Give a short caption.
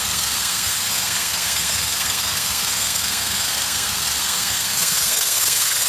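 Vibratory finishing machine running, churning carabiner bodies in polishing media.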